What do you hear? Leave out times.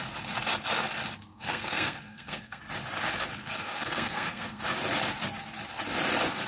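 Plastic mailer bag being torn open and its contents handled: irregular crinkling and tearing rustles.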